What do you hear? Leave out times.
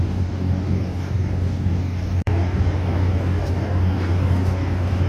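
Steady low drone of a ship's machinery, a deep constant hum.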